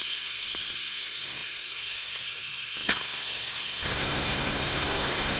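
CNC router spindle running with a high whine that steps up in pitch about two seconds in, while a long 1/8-inch endmill bores a hole into plywood. A short click comes a little after three seconds, and from about four seconds a louder, fuller hiss joins in.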